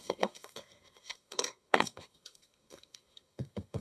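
Light handling sounds of a rubber stamp and card being positioned on a craft desk: scattered small taps, clicks and paper rustles, the sharpest a little under two seconds in.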